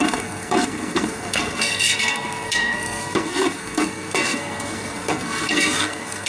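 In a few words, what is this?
stirring pan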